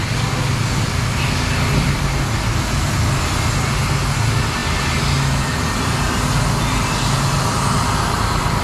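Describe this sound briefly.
Truck diesel engine running steadily.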